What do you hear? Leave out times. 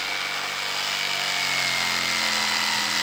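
Corded electric drill running with its trigger locked on, driving a drill-attached water pump.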